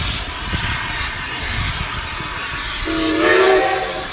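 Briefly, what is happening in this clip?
Steam locomotive, a 2-10-0.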